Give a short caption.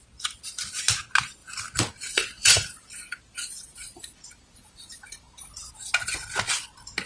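Plastic parts and blade inserts of a handheld fruit and vegetable slicer being handled and fitted together: irregular clicks and knocks.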